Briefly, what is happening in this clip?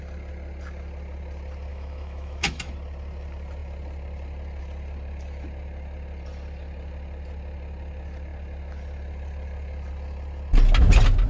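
Wheel loader's diesel engine heard from inside its cab, revving up and down as the bucket digs into a silage clamp and lifts; the pitch rises and falls with the revs, with a few knocks as the bucket bites.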